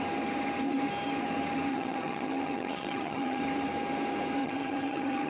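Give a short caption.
Creality CR-X dual-extruder 3D printer printing: its motors whir in shifting pitches as the print head moves, over a steady high tone.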